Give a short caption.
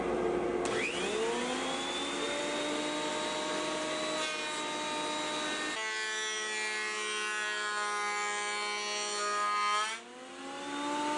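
Woodshop power tools cutting hardwood.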